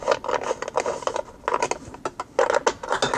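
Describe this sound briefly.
Hands handling a Tesla touch screen and its swivel-mount bracket: irregular clicks, taps and scraping of plastic and metal parts.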